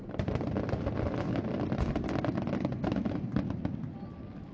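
Aerial firework shells bursting in quick succession with dense crackling, and two heavier booms, one about two seconds in and one near the end.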